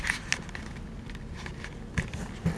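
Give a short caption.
Light handling noise.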